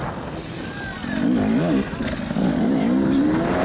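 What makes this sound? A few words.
motorcycle engine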